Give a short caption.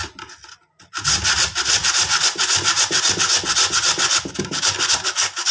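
Raw peeled potato scraped over the teeth of a flat stainless-steel hand grater, shredding it into long strands. The scraping comes in four runs of rapid, even strokes.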